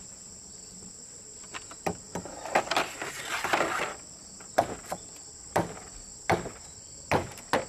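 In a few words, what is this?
knocking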